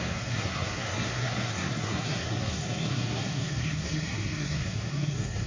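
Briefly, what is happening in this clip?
Motor vehicle engine and road noise running steadily.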